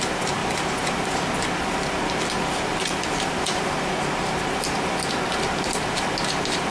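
Light, irregular plastic clicks from the threaded adjusting wheel of a small 3D-printed adjustable wrench being rolled by thumb, sliding the jaw; the threads turn freely.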